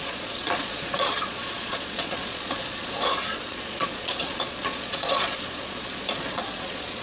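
A spoon stirring tomatoes and onions sizzling in a steel pot, with a steady hiss and irregular clicks and scrapes of the spoon against the pot.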